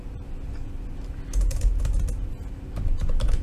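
Computer keyboard typing: two short bursts of keystrokes, the first about a second in and the second near the end.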